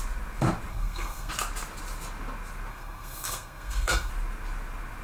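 Baseball trading cards being handled and sorted by hand, with two sharp taps, about half a second in and again a few seconds later, over a quiet room.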